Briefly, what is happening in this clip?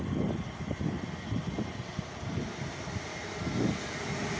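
Electric RER commuter train approaching and pulling into the platform.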